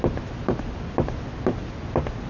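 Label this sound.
footsteps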